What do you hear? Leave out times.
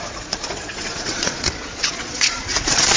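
Pigeons cooing faintly.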